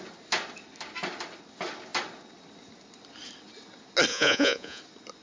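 A few sharp metal clicks and clinks of a utensil against a gas grill's cooking grates, then, about four seconds in, a loud burst of three quick vocal sounds from a man.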